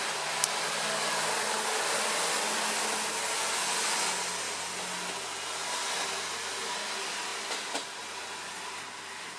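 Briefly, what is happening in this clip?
KiHa 200 diesel railcar pulling out under power, its engine note shifting in steps as it gathers speed.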